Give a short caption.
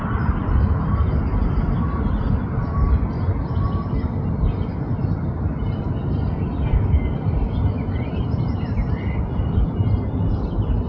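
Small songbirds chirping and calling in short, scattered bursts over a steady low outdoor rumble.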